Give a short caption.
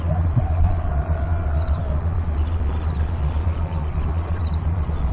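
Steady high chirring of insects with a regular pulse, over a constant low rumble.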